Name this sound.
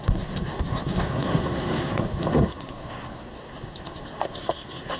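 footsteps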